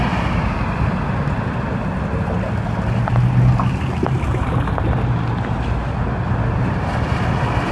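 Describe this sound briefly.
Cars driving past on a wet street, their tyres hissing on the wet asphalt.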